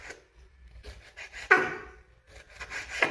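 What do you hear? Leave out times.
Kitchen knife slicing green bell pepper on a wooden cutting board.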